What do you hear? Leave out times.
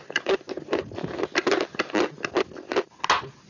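Dry Turkestan white clay bitten and chewed close to the microphone: a dense run of sharp, dry crunches and crackles with a few brief pauses.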